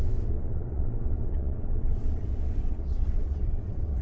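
Steady low rumble of a car driving uphill on a wet road, heard from inside the cabin: engine and tyre noise. A few short hisses come and go on top, near the start and twice in the middle.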